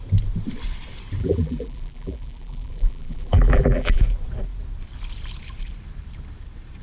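Water slapping and trickling against the hull of a small fiberglass skiff, with low rumbling thumps. About three and a half seconds in comes a brief cluster of loud, sharp knocks on the boat.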